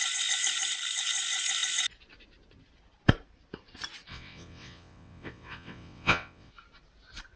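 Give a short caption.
Mill-drill spindle running and drilling aluminium plate.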